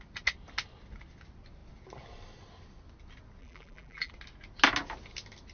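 A walkie-talkie's plastic casing and BNC socket being handled, giving a few sharp clicks and knocks of hard plastic and metal, the loudest about four and a half seconds in.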